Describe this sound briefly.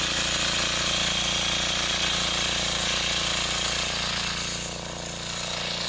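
Engine of a 7 hp mini power tiller running under load as its rotary tines churn the soil, a steady, fast chatter.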